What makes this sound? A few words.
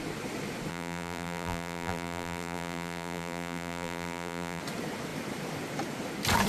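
firewood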